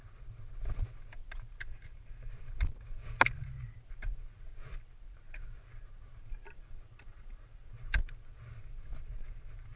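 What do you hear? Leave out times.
Ice axe picks and crampon points striking and chipping into water ice while climbing.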